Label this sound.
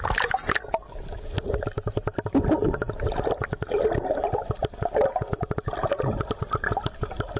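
water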